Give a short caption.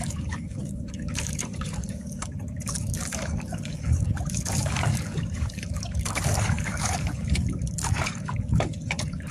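Seawater lapping and trickling against the hull of a small outrigger boat, with irregular splashes over a steady low rumble.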